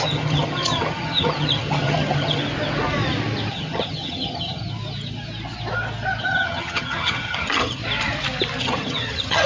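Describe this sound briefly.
Chickens clucking.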